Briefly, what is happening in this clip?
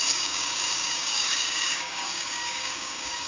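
Homemade band sawmill cutting through a teak log: the blade runs with a steady hiss and squeal.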